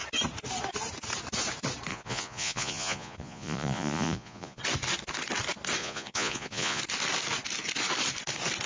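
Items being handled and unpacked: a dense, irregular run of clicks, light knocks, scrapes and crinkling, with a duller low knock about three and a half seconds in.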